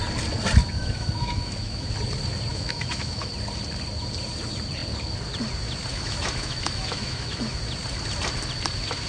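Asian elephants shifting their weight in a wet mud wallow: soft squelching and sloshing of mud with scattered small clicks and a sharper knock about half a second in. A steady high insect whine runs underneath.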